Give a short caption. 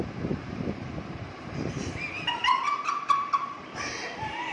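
Low muffled rustling and murmur.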